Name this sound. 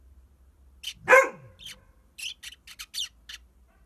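sparrow, dog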